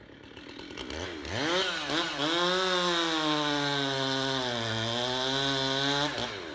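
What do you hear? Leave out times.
Husqvarna 390 XP two-stroke chainsaw idling.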